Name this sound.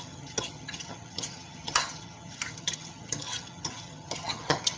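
spoon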